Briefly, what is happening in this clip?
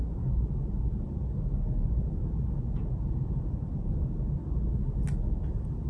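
Steady low rumble of background noise with no speech.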